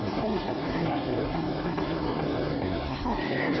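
Steady hum of honeybees crowding an open brood frame, with a few faint clicks.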